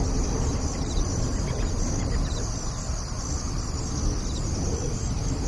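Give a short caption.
Insects chirping in a steady high-pitched chorus with faint regular pulses, over a low even rumble.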